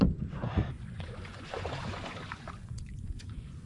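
Water lapping and trickling against the hull of an Old Town Predator PDL kayak. There is a sharp knock just after the start and a few light clicks about three seconds in.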